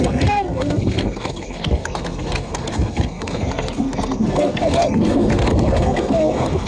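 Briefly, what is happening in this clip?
Footsteps of a group walking on hard dirt ground, recorded close on a handheld phone, with indistinct talking among them.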